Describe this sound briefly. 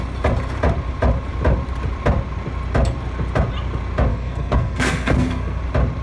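Rear-loader garbage truck idling.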